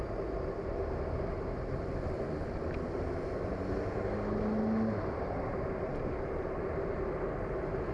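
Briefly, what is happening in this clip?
E-bike riding along a road: steady tyre and wind noise with a steady hum, and sharp knocks or rattles over bumps.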